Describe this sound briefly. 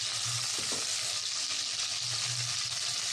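Cashews and raisins frying on a low flame in a non-stick kadai, giving a steady high sizzle while a silicone spatula stirs them.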